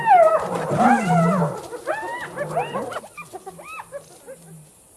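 Spotted hyenas calling: a quick series of short yelping calls, each rising and falling in pitch. They are loudest in the first two seconds and trail off to fainter calls by about five seconds in.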